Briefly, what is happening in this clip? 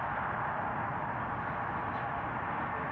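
Steady hum of distant city road traffic, with a few faint, short high chirps scattered through it.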